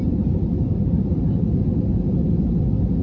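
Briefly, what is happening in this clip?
Steady cabin roar of an Airbus A321 in flight, heard from a passenger seat: a deep, even rumble of engines and airflow with a steady hum over it.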